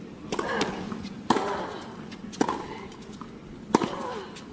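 Tennis serve and rally: a racket strikes the ball four times, about one to one and a half seconds apart. Most strikes are followed by a short grunt from the player hitting.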